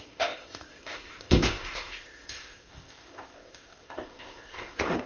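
Three dull thumps or knocks, the loudest about one and a half seconds in and another near the end, over quiet room sound.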